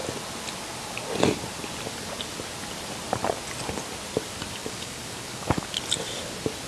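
Close-miked mouth sounds of someone eating noodle soup: chewing with scattered short wet clicks, and sips of broth from a spoon around the middle and near the end.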